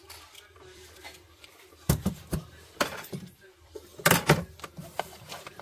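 Small hard clicks and taps of tools and small parts on a smartphone being reassembled, with two louder clusters of knocks about two and four seconds in.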